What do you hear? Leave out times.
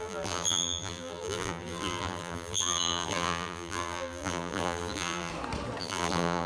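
Badminton rally on a wooden sports-hall floor: sharp racket strikes on the shuttlecock, with short high squeaks of court shoes on the floor. The hall is echoing.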